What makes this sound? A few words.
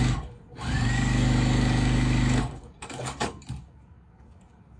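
sewing machine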